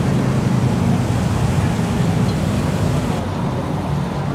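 Steaks sizzling on a flat steel griddle, a loud, dense, steady hiss. A little over three seconds in it turns softer and duller, the bubbling hiss of a pot of oil deep-frying.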